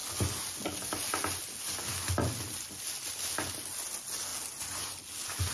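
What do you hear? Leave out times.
A plastic-gloved hand tossing and squeezing a shredded vegetable salad (singju) on a banana leaf: crackly rustling in short, irregular handfuls.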